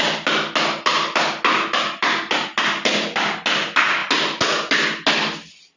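Rapid, even hammering, about four to five blows a second, that stops abruptly about five and a half seconds in.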